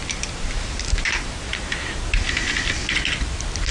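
Light, irregular keystrokes on a computer keyboard, a scattering of separate taps that come more thickly in the second half.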